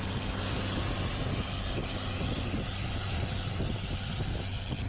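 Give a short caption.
John Deere 4430 tractor's turbocharged six-cylinder diesel engine running at a steady working speed while pulling a round baler. The sound changes abruptly a few times.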